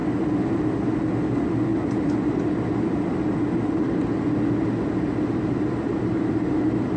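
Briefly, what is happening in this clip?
Airliner cabin noise: the steady, low drone of the jet engines and rushing air heard inside the passenger cabin.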